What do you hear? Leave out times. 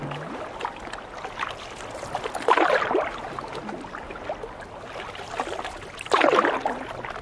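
Canoe paddle strokes in the water.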